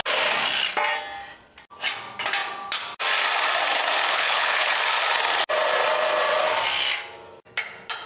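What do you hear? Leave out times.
Reciprocating saw cutting through the Chevy Apache's steel frame rail. It runs in long steady stretches.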